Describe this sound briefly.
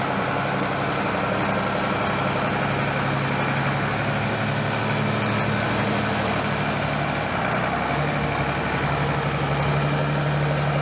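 1982 Allis-Chalmers 8050 tractor's six-cylinder diesel engine idling steadily.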